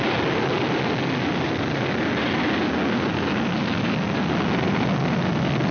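Rocket engine at liftoff: a dense, steady rumbling noise that grows slightly louder as the rocket climbs.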